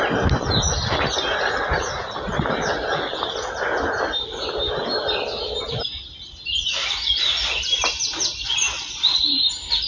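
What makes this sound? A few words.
bird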